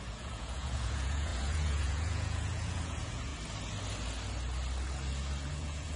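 Cars driving slowly along a flooded, rain-soaked street: engine hum with the hiss and splash of tyres through standing water. The engine sound is loudest about one and a half seconds in, as a car passes close.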